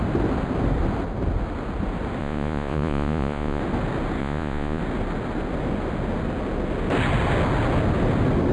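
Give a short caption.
Loud storm noise: a heavy, rumbling roar of wind and weather, broken by several sudden louder bursts like thunder cracks or gusts.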